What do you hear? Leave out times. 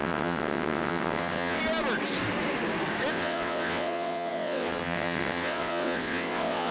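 Several midget race cars' engines running hard on a dirt oval, their pitch rising and falling over and over as the cars pass through the turns.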